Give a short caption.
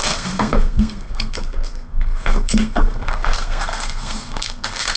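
Plastic shrink-wrap being torn and crinkled off a sealed hockey card box: a string of irregular crackles and short rips.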